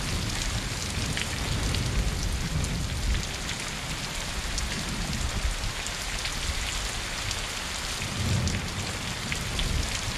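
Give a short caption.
Heavy rain falling steadily in a thunderstorm, with low rolls of thunder rumbling through it that swell and fade several times.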